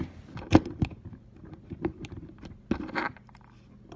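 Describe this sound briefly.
Small plastic and metal parts of an Athearn HO scale model locomotive clicking and scraping as a truck and gearbox piece are fitted onto the chassis by hand. A quick run of sharp clicks comes first.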